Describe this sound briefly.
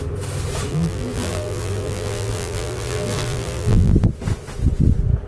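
Low knocks and handling noise as belongings are moved and stacked in a storage unit.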